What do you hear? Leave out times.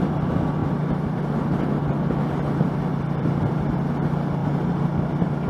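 2013 Triumph America's 865cc parallel-twin engine cruising at steady freeway speed, a constant low drone with little change in engine speed, mixed with steady wind and road noise.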